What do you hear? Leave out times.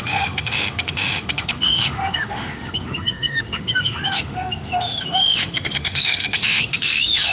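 Arctic terns calling.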